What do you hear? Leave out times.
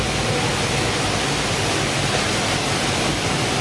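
Steady din of a fishing boat's fish-processing deck: conveyors and processing machinery running, with water running from the wash hoses and a faint steady hum underneath.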